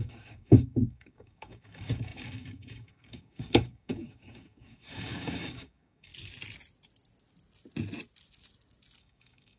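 Jewelry being handled and sorted by hand: irregular rustling and crinkling with scattered clicks and knocks, the sharpest knock about half a second in.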